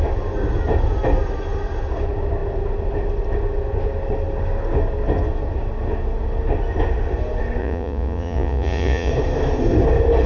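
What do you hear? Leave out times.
Tobu 6050 series resistor-controlled electric train with TM-63 traction motors running along the line: a steady rumble of wheels and running gear with a motor hum, occasional clacks over rail joints and faint wheel squeal at times.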